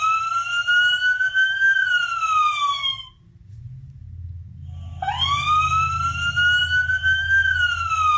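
A sound book's small speaker playing a recorded police car siren: two wails, each rising and then falling over about three and a half seconds, the second starting about four and a half seconds in.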